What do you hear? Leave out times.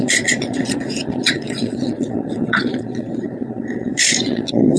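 Gloved hands working damp sphagnum moss: soft, scattered rustles and crackles as it is pressed around the top of a small plastic pot and pulled apart.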